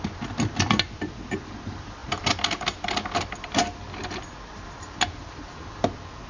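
Light clicks and taps of the two cast-aluminium halves of a Voskhod motorcycle engine's crankcase being fitted together by hand over the gearbox shafts, in quick clusters followed by two single taps near the end.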